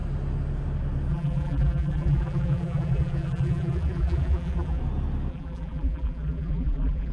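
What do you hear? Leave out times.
Case CX160D hydraulic excavator's 112 hp Tier 4 diesel engine running steadily, heard from inside the cab as a low, even hum.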